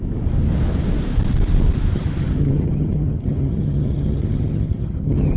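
Airflow buffeting an action camera's microphone on a tandem paraglider in flight: a loud, unsteady rush of wind, gusting hardest about a second in.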